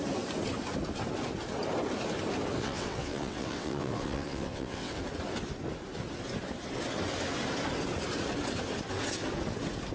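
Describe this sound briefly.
Industrial shredder's toothed shafts tearing through a van's sheet-metal body, a steady grinding crunch of metal broken by many sharp cracks and snaps.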